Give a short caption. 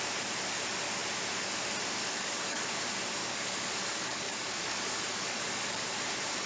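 Loud, steady din of large multi-cylinder diesel generator engines running in a power plant's engine hall.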